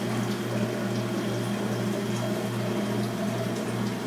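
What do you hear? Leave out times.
Saltwater reef aquarium's equipment running: a steady electric pump hum under the continuous sound of circulating water.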